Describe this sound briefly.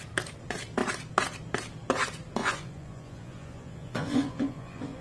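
Steel spoon scraping and tapping on a plastic plate and box as spices are knocked off onto raw chicken.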